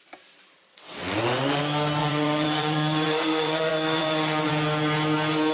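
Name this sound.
orbital polisher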